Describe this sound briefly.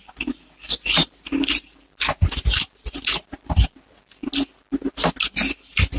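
Close-up mouth sounds of a person eating rice and dal with fried onion pakora: chewing, crunching and wet smacking clicks, irregular and continuous, with brief silences between.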